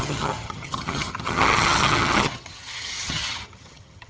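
Cardboard boxes scraping and rustling against each other as a boxed light is slid out of a large shipping carton. The sound is loudest about two seconds in and dies away by three and a half seconds.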